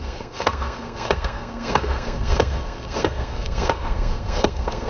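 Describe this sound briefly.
Wooden wedges being driven into a log with a wooden bushcraft mallet to split it.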